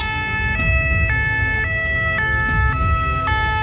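An emergency-vehicle siren finishes a rising wail and switches into a two-tone hi-lo pattern, changing pitch about every half second. A low traffic rumble runs underneath.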